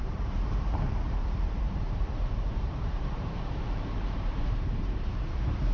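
Steady wind rush and road noise heard in the open cabin of a Porsche Boxster 981 cruising with the top down, with its engine running underneath; the rumble is heaviest in the low end and never rises or falls much.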